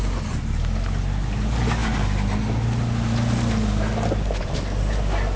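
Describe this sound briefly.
Jeep Wrangler engine running at low revs as it crawls up a rocky trail, its pitch rising and falling a little, with scattered clicks and knocks.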